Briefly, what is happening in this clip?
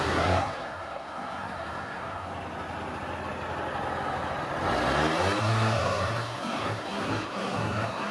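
Suzuki LT80 quad's 80 cc two-stroke single-cylinder engine running.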